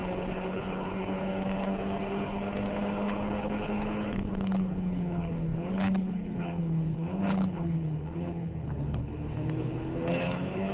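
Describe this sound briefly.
Seat Supercopa race car engine heard from inside the cockpit, running hard at high revs, its pitch dropping and climbing again through braking and gear changes.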